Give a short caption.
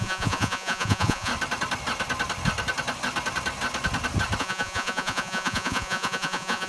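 Ford six-cylinder engine cranking on the starter without firing, held in clear-flood mode.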